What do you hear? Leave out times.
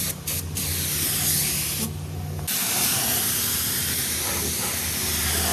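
Paint spray gun hissing as compressed air atomizes paint onto a car door, in several stretches with abrupt cuts.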